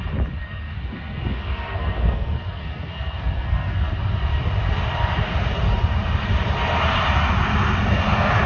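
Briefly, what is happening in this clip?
Twin-engine jet airliner on its takeoff roll, engines at takeoff power.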